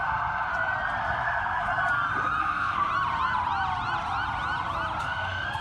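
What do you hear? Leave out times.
Several police car sirens sounding together.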